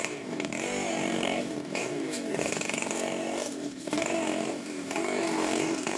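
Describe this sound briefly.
Small motorbike engine running on a rough dirt track, its pitch rising and falling over and over as the throttle is worked.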